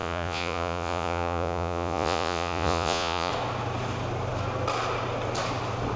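Roller hockey play: several sharp, irregular clacks of sticks hitting the puck and the plastic tile floor, over a steady low hum.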